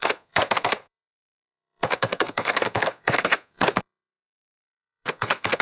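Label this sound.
typing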